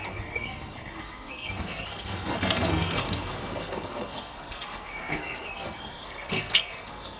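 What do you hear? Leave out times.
Caged European goldfinches calling in short, high chirps and twitters, broken by several brief bursts of wing flapping.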